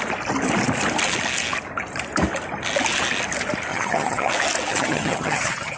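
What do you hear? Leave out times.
Choppy sea water splashing and slapping irregularly against the hull of a small outrigger boat, a surging wash of noise with frequent sharp splashes.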